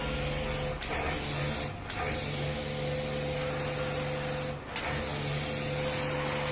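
Pressure washer running steadily with the hiss of its spray on a car's bodywork, washing and foaming the car. The motor tone breaks off briefly about halfway, and the spray hiss grows louder near the end.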